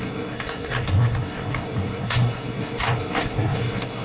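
Steady low hum with a handful of light, irregular clicks and taps of equipment being handled around the seat, the sharpest a little past two seconds in and about three seconds in.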